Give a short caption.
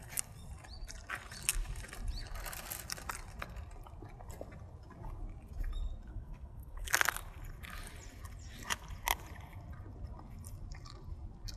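A dog chewing and crunching a dried duck bone: irregular sharp cracks and crunches.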